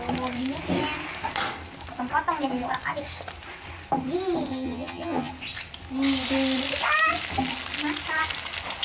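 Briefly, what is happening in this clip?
Scrambled eggs frying in hot oil in a frying pan, sizzling while a wooden spatula stirs and scrapes them around the pan.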